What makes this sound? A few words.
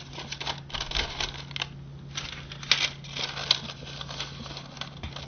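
parchment paper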